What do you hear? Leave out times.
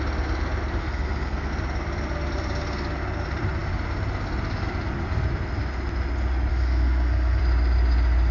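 The IVECO diesel engine of the re-engined SerFer K075 locomotive running steadily at raised revs.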